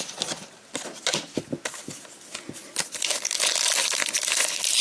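Trading cards handled and set down with light taps and clicks, then from about three seconds in the loud crinkle of a foil booster-pack wrapper being handled and opened.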